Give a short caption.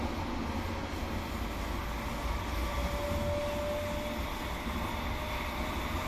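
Tram-train running at speed on open railway track, heard from inside the front cab: a steady rumble of wheels on rail.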